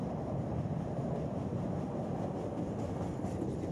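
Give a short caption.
A Chicago 'L' elevated rapid-transit train coming alongside the platform, its wheels rumbling and clattering loudly on the rails.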